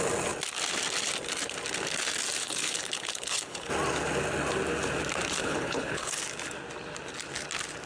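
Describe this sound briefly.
A foil food pouch crinkling as it is handled and squeezed out, with scattered clicks and knocks of cookware.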